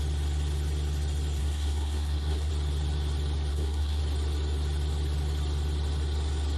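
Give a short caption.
Truck-mounted borewell drilling rig running under load with a loud, steady heavy drone while it drills.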